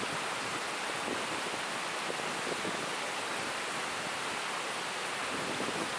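Shallow mountain river flowing over rocks: a steady rush of water.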